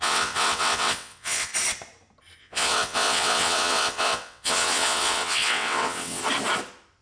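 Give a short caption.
Compressed-air blow gun on a shop compressor hose, blasting dust out of a side-by-side's CVT drive clutch. It fires in loud hissing bursts: a quick run of short blasts.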